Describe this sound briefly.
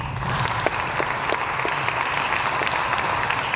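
Audience applauding, many hands clapping.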